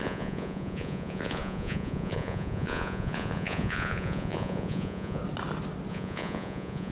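Many irregular sharp pops of pickleball paddles striking plastic balls across neighbouring courts, with faint voices and a steady low hum underneath.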